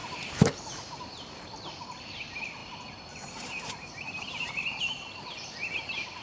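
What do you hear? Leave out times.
A litter of young puppies whimpering and yelping, many short rising-and-falling cries in quick succession, with a few sharp knocks among them.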